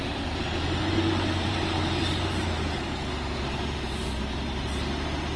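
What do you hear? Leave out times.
Mitsubishi Fuso truck's diesel engine running steadily as the heavily loaded truck comes slowly down a steep, narrow dirt descent.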